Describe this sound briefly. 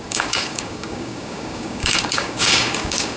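A string of sharp clicks and knocks, about nine of them and some in quick pairs, over a faint steady hiss.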